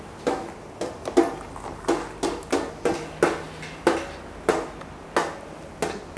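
Metal kitchen utensils tapped in a slow steady beat, about three taps every two seconds, each a short clink with a brief ring.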